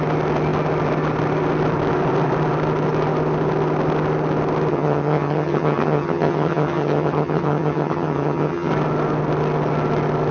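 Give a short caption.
Open-top convertible cruising at steady highway speed: a constant engine drone with wind and tyre noise.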